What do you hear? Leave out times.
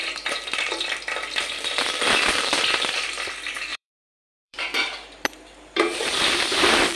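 Whole spices and bay leaves sizzling in hot oil in a steel pot, stirred with a metal spatula that scrapes and clinks against the pot.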